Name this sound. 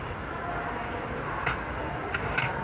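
train wheels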